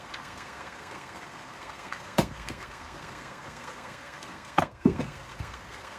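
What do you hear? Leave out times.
Steady rain.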